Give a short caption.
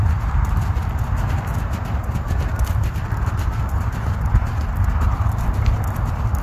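Lipizzaner horse's hooves trotting on arena sand, a steady run of soft hoof thuds with small clicks and jingles among them.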